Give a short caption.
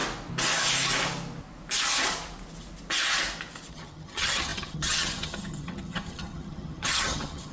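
A freshly sharpened Serbian-style cleaver slicing again and again through a sheet of paper held in the air, as a test of its edge. Each cut is a brief slicing sound.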